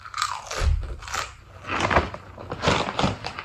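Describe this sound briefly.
Barbecue potato chips crunching as they are bitten and chewed, with the plastic chip bag crinkling as a hand reaches in.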